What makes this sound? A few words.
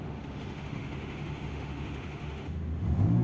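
bus engine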